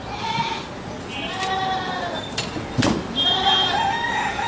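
Goats bleating: several drawn-out, wavering calls, one after another. A single sharp knock about three seconds in.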